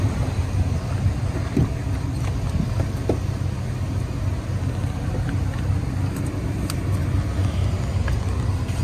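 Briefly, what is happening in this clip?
Ford 6.7 L Power Stroke V8 turbodiesel idling with a steady low hum.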